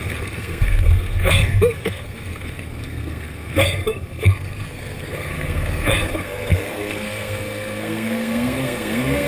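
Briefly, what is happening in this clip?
Yamaha SuperJet stand-up jet ski.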